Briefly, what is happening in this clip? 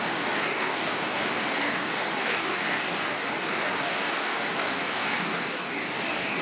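Steady clatter and rumble of a poultry-processing line.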